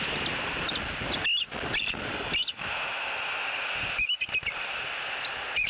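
Bald eagle calling: short, high-pitched chittering notes in three bouts about a second and a half apart.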